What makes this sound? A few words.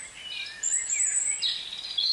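bird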